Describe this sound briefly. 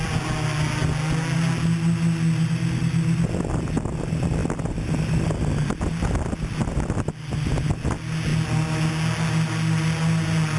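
Hexacopter's brushless motors and propellers buzzing loudly, heard from the camera mounted on the aircraft, with the pitch wavering as the throttle changes during lift-off and climb. Wind rushes over the microphone.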